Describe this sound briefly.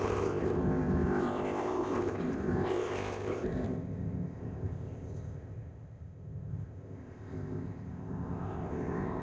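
Super GT racing cars passing one after another along the main straight. Each engine note swells and falls away as the car goes by.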